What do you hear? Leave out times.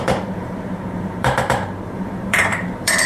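A kitchen utensil clicking and tapping against a plastic food container as raisins are tipped in, in four short clusters of taps.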